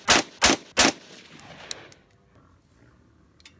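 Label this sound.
rifle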